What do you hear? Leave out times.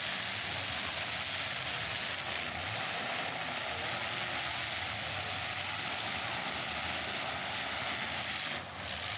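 Engines of several demolition derby cars running together, a loud, steady mass of engine noise.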